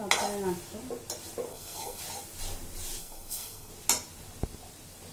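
Metal spoon stirring and scraping a thick masala of onion, tomato and sorghum flour around a metal kadhai, with a few sharper scrapes against the pan and a light sizzle under it: the flour is being roasted in the masala on low flame.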